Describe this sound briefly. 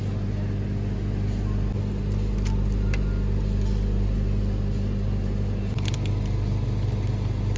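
Supermarket display freezers giving a steady low electrical hum, unchanging throughout.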